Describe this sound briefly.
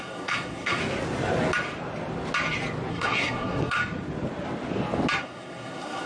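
Metal spatula scraping and striking a large wok while stir-frying char kway teow noodles.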